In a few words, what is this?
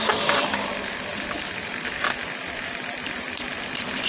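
wires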